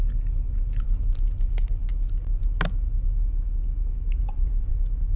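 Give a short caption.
Close-up eating sounds: chewing and biting, with scattered crisp crunches from raw vegetables and shrimp, over a steady low hum.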